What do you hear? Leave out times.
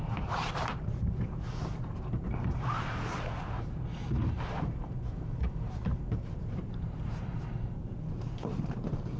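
Handling noises on a tabletop: a rubber mat being smoothed and a cardboard case box being lifted and set down, with scattered soft knocks and rustles over a faint steady low hum.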